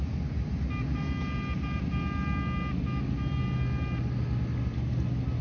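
Boat horns honking in several blasts, one held about a second, over the steady low rumble of boat engines and wind on the microphone.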